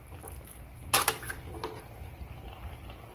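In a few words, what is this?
spatula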